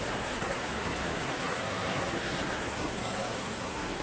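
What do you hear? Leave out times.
Flash floodwater rushing, a steady dense noise of fast-moving water.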